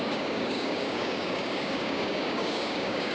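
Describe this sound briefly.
Vintage R1/R9 IND subway car running through a tunnel, heard from inside the car: a loud steady rush of wheel and car noise with rapid clicks as the wheels pass over rail joints.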